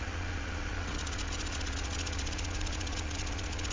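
A steady low electrical hum, joined about a second in by a rapid, faint, high-pitched crackle of fine ticks.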